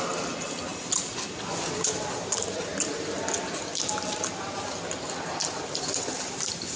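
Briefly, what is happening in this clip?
A person chewing boiled vegetables and chicken close to the microphone: wet mouth noises with many irregular sharp clicks and smacks.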